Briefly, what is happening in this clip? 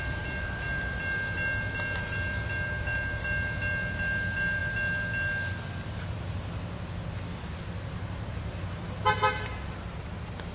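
Amtrak Piedmont passenger train pulling away, its rumble fading steadily.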